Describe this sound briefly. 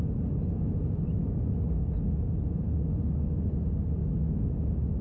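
Cabin noise of an Airbus A319 on its takeoff roll and climb-out, heard at a window seat over the wing: the engines at takeoff thrust and the air rushing past make a loud, steady low rumble.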